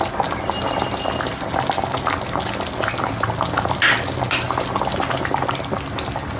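Thick, creamy chicken gravy bubbling in a pan, a steady patter of small pops. About three and a half seconds in, two sharper knocks as a wooden spatula goes into the pan to stir.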